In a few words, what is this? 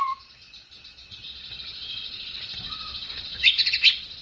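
songbird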